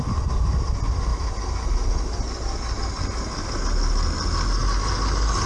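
16mm-scale live steam garden railway locomotive running along the track, its steam and running gear growing louder about halfway through as it comes closer.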